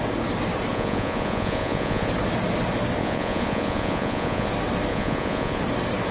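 Steady background hiss with a faint low hum: room tone with no distinct event.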